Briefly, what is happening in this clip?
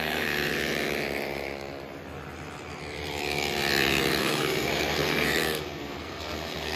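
Racing motorcycles passing along a circuit's main straight one after another, their engine notes rising and falling in several swells as they go by.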